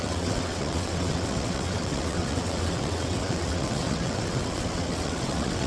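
Water pouring over a low river weir: a steady, even rushing that does not change.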